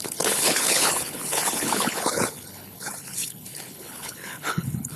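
A freshly caught tilapia flapping and thrashing as it is grabbed by hand, with irregular rustling and slapping. The sound is busiest in the first two and a half seconds, then thins to a few scattered knocks.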